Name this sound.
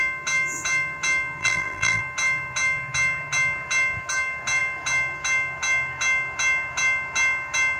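crossing bell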